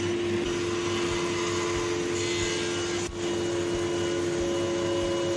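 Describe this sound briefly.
Table saw running and ripping walnut and maple boards: a steady motor hum with the whir of the blade cutting through the wood.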